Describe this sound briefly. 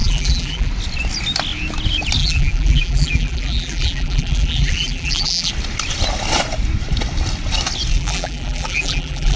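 Small birds chirping again and again, over a steady low rumble, with scattered clicks and rustles from water hyacinth being pulled apart by hand in shallow water.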